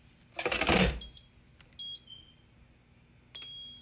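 Air fryer basket clattering as it is pushed into place, then the air fryer's touch panel beeping as it is set and switched on: two short beeps, then one longer beep near the end.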